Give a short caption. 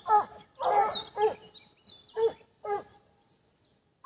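Scent hound baying on the hunt in short, repeated pitched bays.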